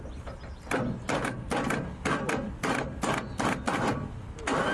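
A rapid series of sharp knocks or clacks, about four to five a second, starting about a second in and stopping shortly before the end.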